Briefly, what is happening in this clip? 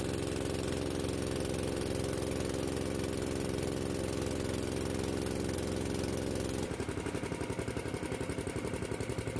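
The engine of a motorized river raft (perahu getek) running steadily under way, its note shifting a few times.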